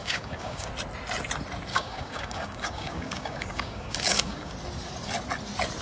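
Giant panda biting and chewing a bamboo shoot: irregular crisp crunches, the loudest right at the start and again about four seconds in.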